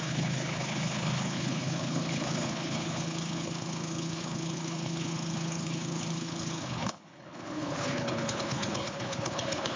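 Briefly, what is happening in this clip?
Kohler Command V-twin engine running just after a carburetor rebuild.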